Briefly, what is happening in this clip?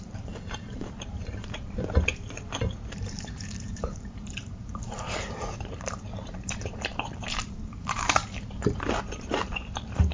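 Close-miked eating by hand: chewing and biting of chicken leg curry with rice, with many sharp, irregular wet mouth clicks and smacks, and fingers working through the curried rice on the plate.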